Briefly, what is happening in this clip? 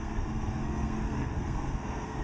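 Diesel engine of a Crane Carrier rear-load garbage truck with a Leach 2R-II packer body running steadily, with scattered knocks and bangs as wheeled trash carts are tipped into the hopper.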